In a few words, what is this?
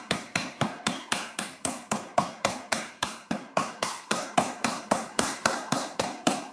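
hammer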